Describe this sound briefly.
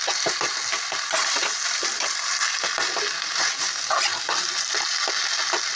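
A spatula scraping and tapping around a kadhai in rapid, irregular strokes as kachnar (bauhinia bud) sabzi is stirred, with a steady sizzle from the mixture frying as the added buttermilk cooks off.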